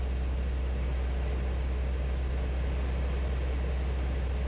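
Single-engine piston light aircraft's engine and propeller drone heard inside the cabin: a steady low hum under a wash of air noise, cutting in abruptly at the start.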